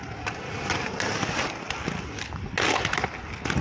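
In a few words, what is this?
inline skates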